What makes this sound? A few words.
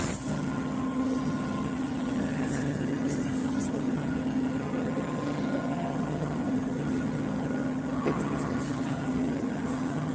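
machining center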